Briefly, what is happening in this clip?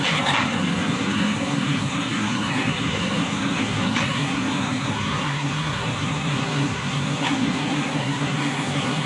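JCB backhoe loader's diesel engine running steadily with a low, even hum.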